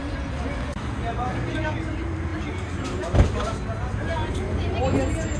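Busy outdoor ambience: indistinct background voices over a low, steady rumble, with one sharp knock a little under three and a half seconds in.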